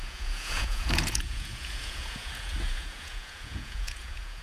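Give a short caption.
Whitewater rapids rushing around an inflatable raft, with wind and water buffeting the camera microphone in low thumps.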